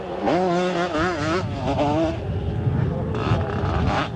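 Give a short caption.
125cc two-stroke motocross bikes racing, their engines revving up and down in pitch as the riders work the throttle over the track.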